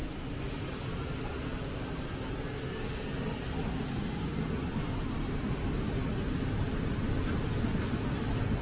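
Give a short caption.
Interior rumble of a Muni Metro light-rail train running along the street.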